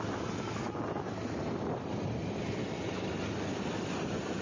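Wind buffeting the microphone on a moving motorcycle, over the running of the KTM 390 Duke's single-cylinder engine at low road speed.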